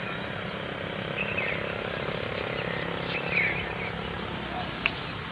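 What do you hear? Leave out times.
Open-field ambience: a steady low background rumble with a few short bird chirps now and then.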